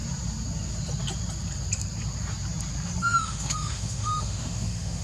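Outdoor ambience: a steady high-pitched hum over a low rumble, with three short chirps a little past the middle.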